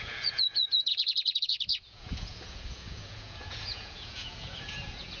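Caged black-and-white seedfinch (the Guyanese 'moustache') singing: a few high chirps run into a fast, high trill lasting about a second and a half, which stops abruptly, followed by fainter scattered chirps.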